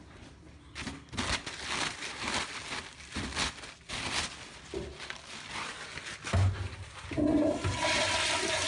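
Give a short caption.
Commercial flushometer-valve toilet, a 1970s–80s Kohler bowl, flushing a load of toilet paper and paper towel.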